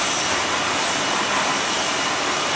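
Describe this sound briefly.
Motor-driven aloe vera peeling machine running, with a steady, even mechanical noise from its motor, rollers and conveyor while leaves are fed through.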